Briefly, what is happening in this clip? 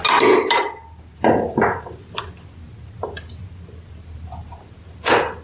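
Metal parts of a 1930 aluminium syringe clicking and clinking as they are handled and fitted together. The clicks come in clusters.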